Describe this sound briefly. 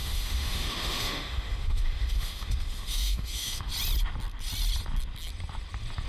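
Ryobi Rockin C Pro fishing reel being cranked with a steady ratcheting whir as a lure is retrieved.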